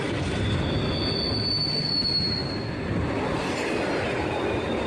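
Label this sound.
freight train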